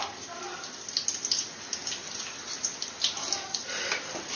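Whole spices and curry leaves sizzling and crackling in hot ghee in an aluminium pressure cooker, with a spoon stirring them toward the end.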